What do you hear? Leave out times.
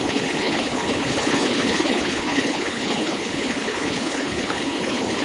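Heavy rain beating on a car's roof and windshield while driving through a downpour, mixed with tyres spraying through water on the road; a loud, steady rush.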